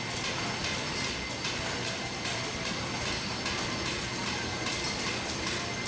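Belt-driven line-shaft machine shop running: flat belts running over overhead pulleys with a steady rhythmic clicking, about three a second, over the hum of the line shaft and its electric motor.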